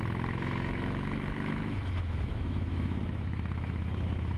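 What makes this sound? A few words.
motorcycle engine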